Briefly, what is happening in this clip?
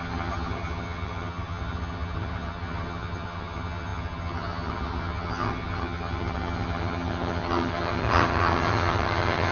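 John Deere 4250 tractor's turbocharged six-cylinder diesel engine running steadily as the tractor is driven.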